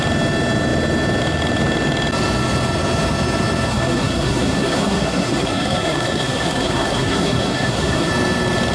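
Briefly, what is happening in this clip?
Tour helicopter heard from inside the cabin during take-off and climb-out: steady, loud turbine and rotor noise with several steady whining tones over a dense rumble.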